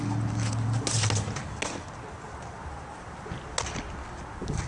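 Sharp pops of a softball striking leather gloves. The first comes about a second in and a second follows half a second later. The third comes near the four-second mark, as the returned ball pops into the pitcher's glove. A low steady hum runs under the first second and a half.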